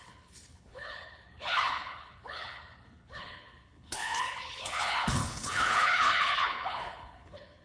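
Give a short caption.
Stage sword-and-shield fight.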